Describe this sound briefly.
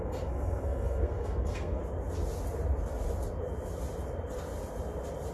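Brooms scraping across a concrete slab, sweeping up broken concrete grit in repeated strokes, over a steady low rumble.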